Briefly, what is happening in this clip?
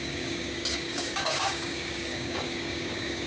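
Restaurant kitchen: vegetables sizzling and being stirred in a wok over a gas burner, with ladle and dish clatter over a steady hum.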